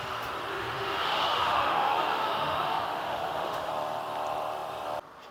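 A motor vehicle passing on the road below: engine and tyre noise that swells to a peak about one and a half seconds in and fades, then cuts off abruptly near the end.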